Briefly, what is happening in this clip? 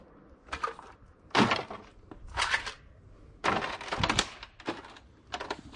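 Junk being shifted and rummaged through by hand: a dozen or so irregular knocks, thunks and scraping clatters of objects moved against each other, with longer rattling stretches late on.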